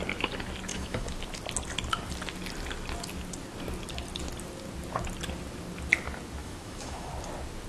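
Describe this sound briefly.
Close-miked chewing and wet mouth sounds of someone eating curry and rice by hand: soft smacks and small clicks throughout.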